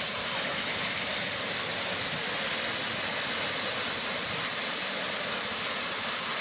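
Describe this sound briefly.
Steam hissing loudly and steadily from BR Standard Class 7 'Britannia' locomotive No. 70000 standing at the platform.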